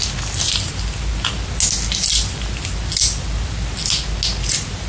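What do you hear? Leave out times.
Slime with clear beads being squeezed out of a plastic piping bag, making about a dozen irregular sharp crackles and clicks.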